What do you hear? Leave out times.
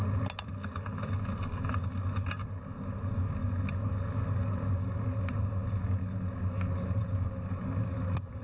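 Wind buffeting a handlebar-mounted action camera on a mountain bike in motion, with a steady low rumble from the tyres and ride.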